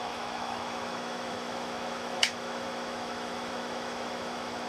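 Steady electrical hum of a GEEETECH Prusa i3 3D printer's power supply at its first power-up, several pitched tones held level, with one sharp click about two and a half seconds in. The supply's voltage switch is set to 220 V.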